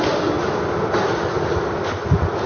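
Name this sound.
background noise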